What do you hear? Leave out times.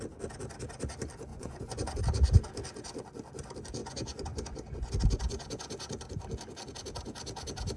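A coin scraping the coating off a scratch-off lottery ticket in rapid repeated strokes.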